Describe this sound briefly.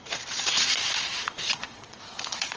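Light, scattered rustling and crackling of paper as the aged pages and tucked-in paper pieces of a handmade junk journal are handled, smoothed and turned, with short quiet gaps between the rustles.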